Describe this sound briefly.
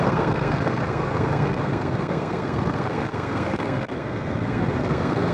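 Steady road and traffic noise while riding a motorcycle.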